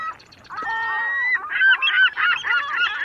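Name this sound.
fowl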